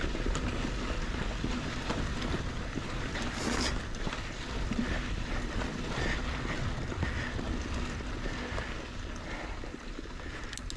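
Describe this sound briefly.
Santa Cruz 5010 mountain bike rolling over a dusty dirt singletrack: a steady rush of tyres on dirt with the rattle of the bike.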